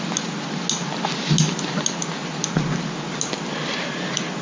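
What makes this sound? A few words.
crochet hook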